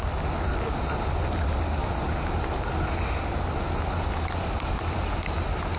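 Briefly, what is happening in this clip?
Steady outdoor noise of a wet street in the rain, with traffic and a low rumble of wind on the microphone.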